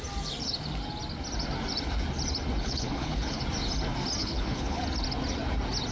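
Outdoor ambience: a steady low rumble with small birds chirping over and over in short, high notes.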